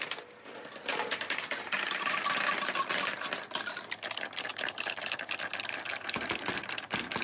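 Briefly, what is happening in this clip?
Billiard balls and Dragon Ball replica balls rolling and clacking down a wet wooden marble run, knocking against each other and the rails, with running water and splashes as they drop into a tub. A dense, fast clatter that breaks off and restarts several times.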